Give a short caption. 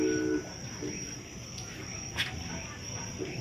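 Crickets chirping in a steady high-pitched drone.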